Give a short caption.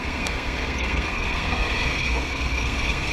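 Kawasaki KFX 450R ATV's single-cylinder four-stroke engine running under way on a gravel road, heard from an on-board camera, its pitch shifting with the throttle.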